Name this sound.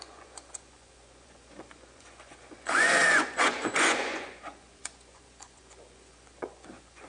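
cordless drill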